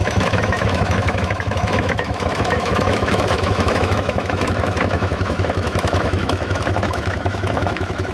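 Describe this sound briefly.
Small ride-on steam traction engine running under way, with a fast, steady beat of exhaust and motion work.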